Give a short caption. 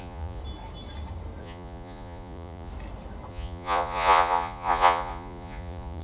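Silicone spatula stirring a thin cornstarch batter in a coated saucepan.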